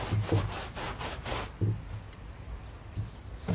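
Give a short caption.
Paintbrush scrubbing paint onto the timber boards of a wooden garage door.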